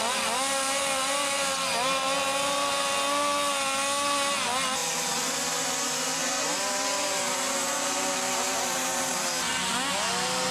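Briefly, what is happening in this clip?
Several two-stroke chainsaws running and revving up and down while carving wood, their pitches overlapping. The mix of saws changes abruptly a few times.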